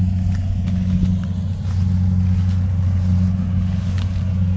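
Rice combine harvester's engine running steadily, heard as an even low hum, with a few light crackles over it.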